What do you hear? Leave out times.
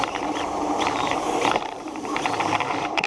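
Radio-controlled car driving over pavement, heard from a camera riding on it: steady motor, gear and tyre noise.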